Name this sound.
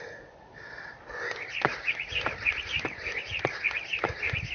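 breathing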